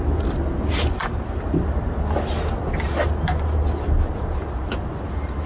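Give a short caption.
Dental floss being sawed back and forth through the foam adhesive tape behind a chrome Honda badge: irregular rubbing and scraping with scattered small clicks, over a steady low rumble.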